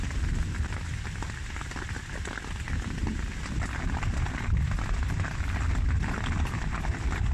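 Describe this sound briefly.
Heavy rain falling hard in a thunderstorm.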